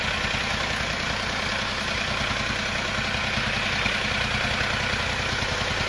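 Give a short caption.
Diesel engine of a homemade xe cày farm tractor-truck running steadily with a fast, even chugging while it carries a load of cassava down a steep slope.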